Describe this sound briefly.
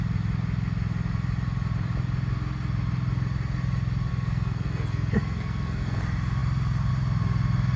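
Engine of the machine moving the shed, running steadily at low, even speed.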